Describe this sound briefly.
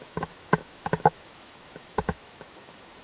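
Footsteps on a forest dirt trail: scattered, irregular soft thuds and light crunches from walkers, with quiet stretches between them.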